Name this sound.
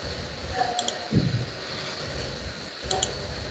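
computer mouse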